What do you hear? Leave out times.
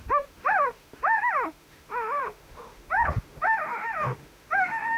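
Newborn flat-coated retriever puppy crying.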